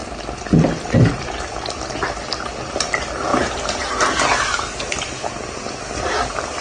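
Tomato masala with oil cooking in a karahi while it is stirred with a spoon, a low bubbling with small scattered clicks and scrapes. Two dull knocks about half a second in.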